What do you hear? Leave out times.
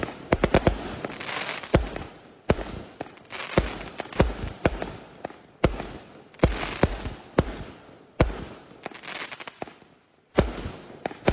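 A 0.8-inch, 368-shot fireworks cake firing shot after shot.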